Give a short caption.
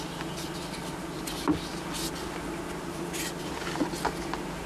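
Handling noise of a used rubber timing belt being turned over in the hand: light rubs and taps.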